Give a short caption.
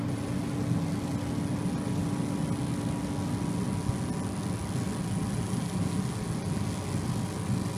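Giotto galvo laser machine running as it marks a pattern into fabric: a steady rushing roar with a low hum and a faint high whine on top.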